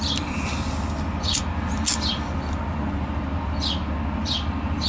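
Steady low rush of a small hand-held butane torch flame heating a heat-shrink solder connector on a spliced wire. Several short, high chirps sound over it.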